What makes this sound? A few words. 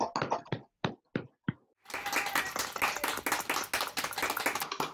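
hand clapping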